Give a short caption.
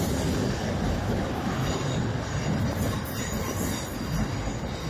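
Two coupled Class 323 electric multiple units pulling away and running off on a curving track: wheel and rail noise with thin high squeals from the wheels on the curve.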